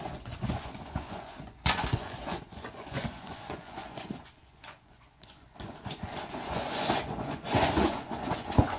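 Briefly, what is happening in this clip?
Handling noise from a cardboard box being shifted about on a wooden floor: irregular knocks, scrapes and rustles.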